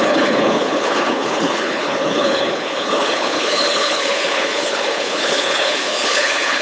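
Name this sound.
freight train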